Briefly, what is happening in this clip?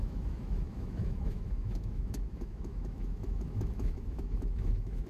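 A car being driven, heard from inside the cabin: a steady low rumble of engine and tyre noise.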